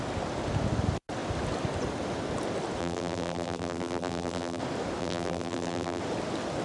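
Steady rush of a shallow mountain river flowing, with no other sound standing out. The rush cuts out for an instant about a second in.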